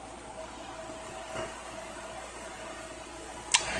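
Steady low room hum with a faint constant tone, typical of a window air conditioner running. A single sharp click near the end.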